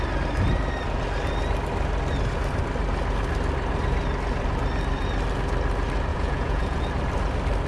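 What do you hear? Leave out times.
Massey Ferguson 250's 2.5-litre three-cylinder diesel engine running steadily.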